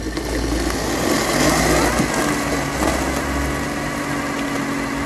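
LandXcape LX790 robotic lawn mower's brushless motor whirring up as it starts, then running steadily with an even whine. A couple of sharp clicks come in the middle.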